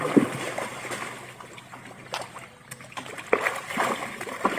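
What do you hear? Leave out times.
Large fish thrashing and splashing at the surface of a river as they snap at floating bait. The splashes come in uneven surges.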